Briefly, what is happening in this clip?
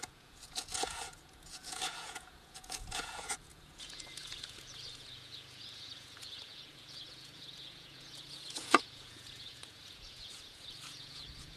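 Chef's knife slicing a bell pepper into strips on a wooden cutting board.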